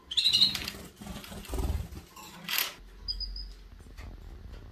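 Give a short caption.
Canaries in their cage: a few short, high chirps and brief bursts of wing flapping and rustling, with some soft knocks.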